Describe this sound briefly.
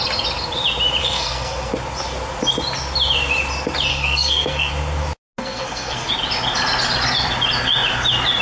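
Songbirds singing, many short chirps and trills overlapping, over a steady low background hum.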